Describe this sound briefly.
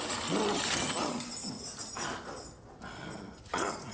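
A man crying out loudly, with the chain on him clinking.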